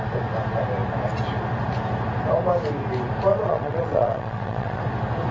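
Indistinct chatter of a waiting audience over a steady low engine-like hum.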